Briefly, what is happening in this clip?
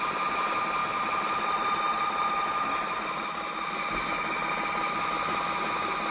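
An electric drill spinning a mixing rod in a bucket of thick clay-wax emulsion and a multichannel peristaltic flow-dividing pump running at 335 RPM, together making a steady high-pitched machine whine.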